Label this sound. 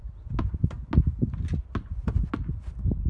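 tennis racket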